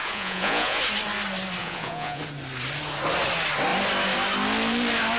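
Ford Escort Mk2 rally car at full power on a stage: the engine note drops back through the middle, then climbs again near the end as the car accelerates hard.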